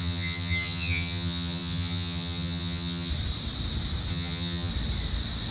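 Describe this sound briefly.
Steady high-pitched drone of an insect chorus at dawn, with brief bird chirps now and then.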